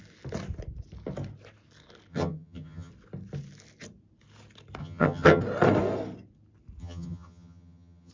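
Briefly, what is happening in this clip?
Hands squishing and kneading glossy slime mixed with beads and glitter: irregular wet squelches, clicks and soft thuds.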